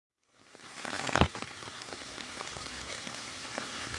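Steady hiss fading in from silence, with scattered crackles and one loud pop about one and a half seconds in: the surface noise of an old film soundtrack as it starts.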